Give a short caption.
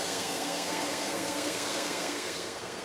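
CNC fiber laser cutting machine cutting steel plate: a steady hiss over a constant hum.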